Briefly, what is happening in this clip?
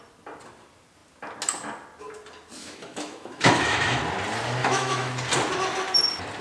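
Knocks and clunks as a rider mounts an electric-converted John Deere 140 lawn tractor.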